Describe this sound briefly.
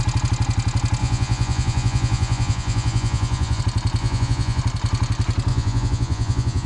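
A motor running steadily with a fast, even pulsing.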